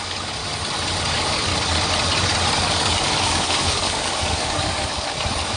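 1963 Pontiac Star Chief's 389 V8 with a two-barrel carburettor idling steadily with a low, even rumble, running smoothly, "like a top".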